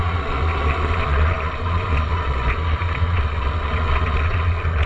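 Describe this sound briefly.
Electric dirt bike motor whining, its pitch rising and falling with speed, over a heavy low rumble of wind buffeting the microphone.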